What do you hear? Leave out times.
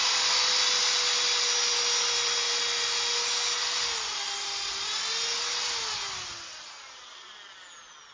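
Bosch electric drill boring a hole into a wooden frame joint.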